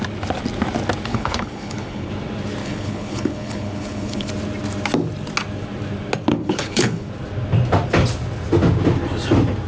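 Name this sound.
clatter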